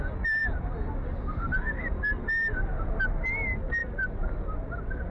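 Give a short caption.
Whistling: a wandering tune of gliding, wavering notes that goes on with short breaks throughout, over steady street and crowd noise.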